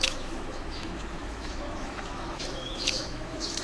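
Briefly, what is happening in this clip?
Mouth sounds of eating rice and chicken by hand: chewing with wet clicks and lip smacks at irregular intervals, over a steady low hum.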